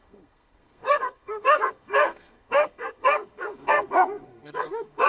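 A dog barking: one short bark at the start, a brief pause, then a steady run of barks about two a second.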